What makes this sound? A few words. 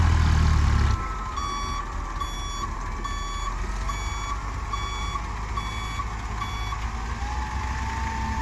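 dump truck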